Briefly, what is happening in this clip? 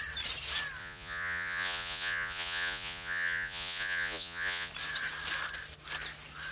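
Many birds calling at once: rapid, repeated chattering calls with short high chirps over them, mixed with brief rustles in dry vegetation.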